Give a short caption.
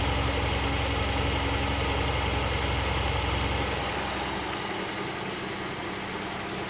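Pontiac Aztek GT's 3.4-litre V6 idling cold and running rough with a misfire, which the owner suspects comes from a bad spark plug wire on cylinder four.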